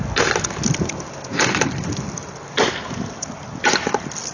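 The steel extended tang of a TOPS Bushcrafter Kukuri 7 knife hammering a chunk of cinder block set on a wooden stump: four sharp strikes about a second apart, each with a brief ring.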